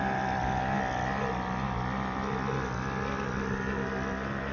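Small outboard motor running steadily under throttle, driving a small boat carrying two people.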